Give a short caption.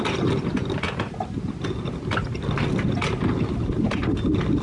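A sailboat's anchor chain and gear being worked at the bow.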